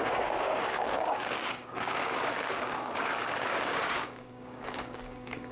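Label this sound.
plastic bag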